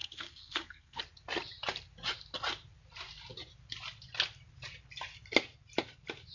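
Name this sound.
mud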